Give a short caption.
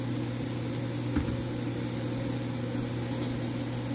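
Steady electric motor hum from a kitchen appliance.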